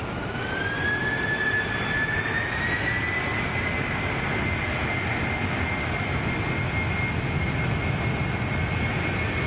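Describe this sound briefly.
Boeing 767-300ER twin-engine jet airliner: a steady jet rumble.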